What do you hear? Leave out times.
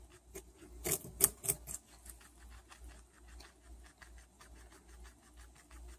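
Guinea pig biting and chewing a raw carrot: a rapid run of small crunching clicks.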